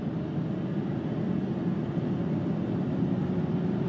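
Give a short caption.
Steady road and engine noise inside the cabin of a VW T5 Transporter van on the move.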